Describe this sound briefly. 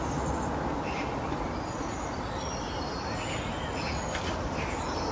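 Outdoor birdsong: several small birds chirping and calling in short, scattered phrases over a steady background hiss.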